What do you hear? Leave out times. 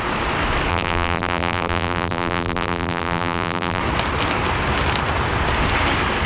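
Soft, steady rain hiss with scattered faint ticks through it.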